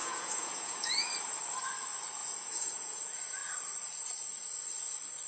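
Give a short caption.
Steady high-pitched insect buzz.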